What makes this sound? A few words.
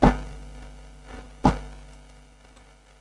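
computer mouse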